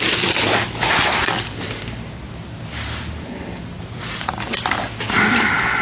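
Plastic zip bag and old paper and foil candy wrappers crinkling as they are handled, loudest in the first second and a half, then quieter rustles and a few light clicks.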